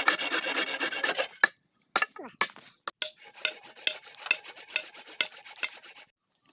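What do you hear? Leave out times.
Hand saw cutting through a green bamboo culm.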